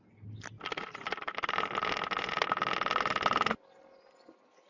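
A stick rapidly stirring a thick dark mixture in a cut-down plastic bottle, scraping and rattling against the plastic sides. It starts about a second in and stops abruptly after about three seconds.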